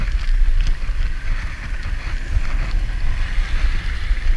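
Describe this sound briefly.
Bicycle riding over wet, cracked asphalt, with wind buffeting the microphone as a low rumble, a steady hiss from the tyres on the wet road, and a few short knocks and rattles from bumps.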